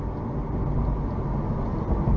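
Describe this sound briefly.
Steady rumble of engine and road noise from a car driving, picked up inside the cabin by a dash cam.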